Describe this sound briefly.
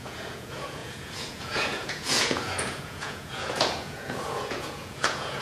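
A man's feet landing and shuffling on a wooden floor during squat thrusts into lunges, with hard breaths between.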